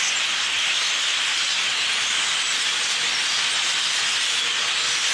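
A large flock of birds chattering together from bare trees, so many calls at once that they blend into a steady, dense hiss.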